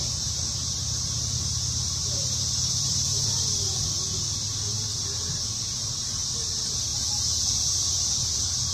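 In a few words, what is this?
insects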